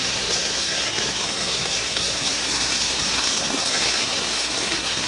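Steady, even rushing noise of a gymnasium's background, with no distinct sounds standing out.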